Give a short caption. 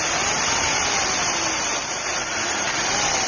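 Mace Plus MT-CS1400 handheld electric circular saw running at full speed with no load: a loud, steady whir of the motor and spinning blade, its pitch wavering slightly up and down a few times.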